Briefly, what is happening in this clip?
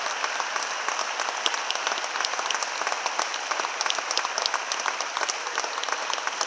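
Concert audience applauding.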